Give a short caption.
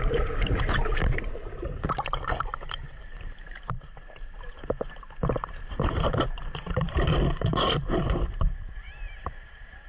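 Sea water splashing and sloshing right at a handheld camera as it dips in and out of the water, in irregular loud splashes, with muffled gurgling while it is underwater.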